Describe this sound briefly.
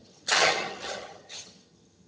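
Irregular metal knocks and clanks with short ringing, from work on a perforated steel cable tray overhead, coming in clusters with short pauses.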